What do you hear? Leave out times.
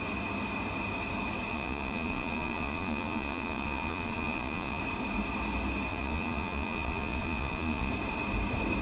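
Zanussi front-loading washing machine in its first rinse.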